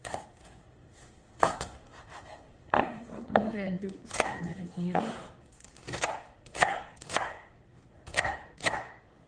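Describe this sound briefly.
Chef's knife cutting celery on a wooden cutting board.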